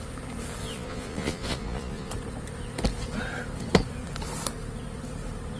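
A honey bee swarm buzzing steadily, with a few sharp clicks and rustles from the leafy branch that holds the cluster being handled. The loudest click comes about four seconds in.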